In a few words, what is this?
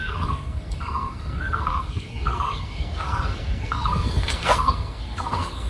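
bird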